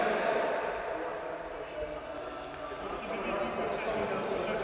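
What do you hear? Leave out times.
Indoor futsal game in a reverberant sports hall: players calling and shouting to each other while the ball is kicked and bounces on the hard floor in scattered sharp knocks.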